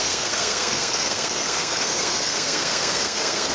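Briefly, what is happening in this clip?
Steady, loud roar of whitewater pouring over a rocky waterfall and rapids, an even rushing noise throughout.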